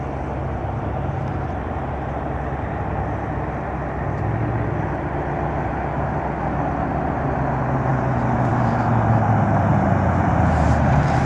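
2005 Nissan Titan's 5.6-litre V8 breathing through JBA headers and exhaust, a steady low exhaust rumble as the truck drives closer, growing louder toward the end.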